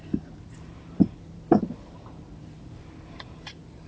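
Three dull knocks within about a second and a half, then two faint clicks, from an angler's spinning rod and reel being handled while jerking a heavy jig; a steady low hum runs underneath.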